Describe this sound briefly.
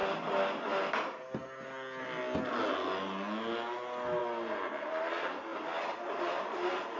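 Small 3-volt DC toy motor whining as it drives the car's CD wheels by friction, its plastic-sleeved shaft rubbing against the wheel rim. The pitch wavers, rising and falling as the wobbling wheel loses and regains contact.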